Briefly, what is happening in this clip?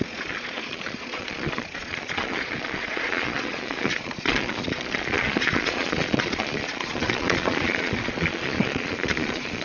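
Mountain bike rolling down a dirt singletrack: continuous tyre noise with constant rattling and clicking of the bike over roots and stones.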